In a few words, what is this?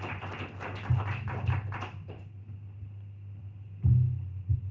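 applause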